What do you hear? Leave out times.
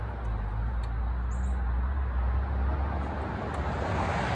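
Road traffic.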